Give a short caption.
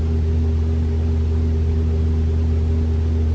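Toyota RAV4 Prime heat pump's electric compressor starting and humming steadily, with a faint buzz of steady tones above the hum.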